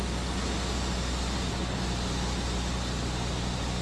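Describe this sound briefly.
Cabin noise of a single-engine Cessna in flight: the piston engine and propeller give a loud, steady drone with a deep hum and a wash of wind and engine noise over it.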